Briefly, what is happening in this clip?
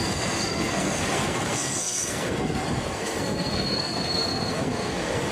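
A V/Line passenger train running past close by, with steady wheel and rail noise.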